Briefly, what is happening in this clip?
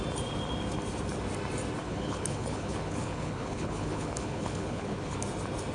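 Knitting needles working yarn: faint, scattered clicks and rubbing as stitches are passed from needle to needle.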